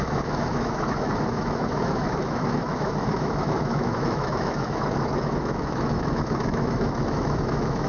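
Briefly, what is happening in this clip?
English Electric Class 40 diesel locomotive D345 hauling the train, its 16-cylinder diesel engine working with a high turbocharger whistle that slowly rises in pitch, mixed with wheel and rail noise as heard from an open carriage window.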